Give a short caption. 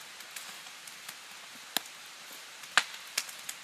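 Wood fire crackling inside a stone-and-clay oven, with sharp, irregular pops and snaps throughout.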